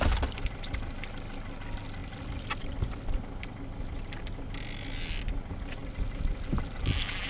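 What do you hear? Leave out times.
Fishing reel drag buzzing in several short runs as a hooked salmon pulls line off against the bent rod.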